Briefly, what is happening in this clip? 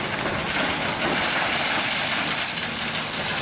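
Demolition machinery at work: a diesel engine running steadily, with several loud bursts of crashing and grinding rubble.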